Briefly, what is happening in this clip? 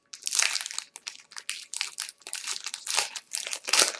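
Plastic baseball card pack wrapper being torn open and crumpled by hand, crinkling in several bursts.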